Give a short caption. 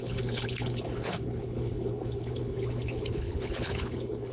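Portable twin-tub washer's drain pump running with a steady hum as rinse water drains and trickles out, with water pouring and splashing off wet clothes and a few light knocks as the clothes are moved between tubs.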